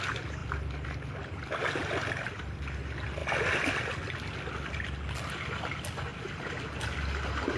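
Shallow pond water splashing and trickling as a man wades and scoops a hand net through it, with the biggest splash about three and a half seconds in.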